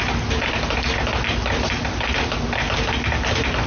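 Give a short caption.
Steady rain: a dense, even patter of drops.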